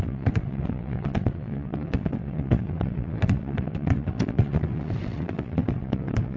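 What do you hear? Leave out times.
Fireworks display.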